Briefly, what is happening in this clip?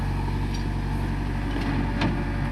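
Diesel engines of a JCB 3DX backhoe loader and a New Holland tractor running together in a steady hum, the backhoe's note shifting a little as it swings its loaded bucket. A few sharp knocks come through, from the bucket and soil as it loads the tractor's trolley.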